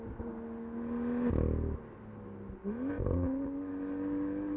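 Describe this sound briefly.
BMW M2's turbocharged 3.0-litre straight-six pulling through the gears under throttle. The engine note climbs steadily and drops sharply at each upshift, with sharp snaps at several of the shifts.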